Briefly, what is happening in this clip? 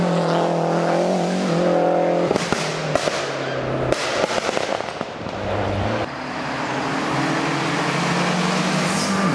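Lancia Delta HF Integrale rally car's turbocharged 2.0-litre four-cylinder engine driven hard, revving up through the gears again and again, with sharp pops and cracks among the revs.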